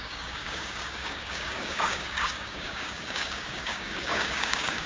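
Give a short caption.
Fern fronds and leaves rustling and brushing against the camera with many small clicks as it pushes through undergrowth.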